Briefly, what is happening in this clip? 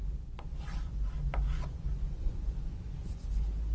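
Chalk scraping across a blackboard as lines are drawn, in short strokes with a few sharp taps where the chalk meets the board, over a steady low hum.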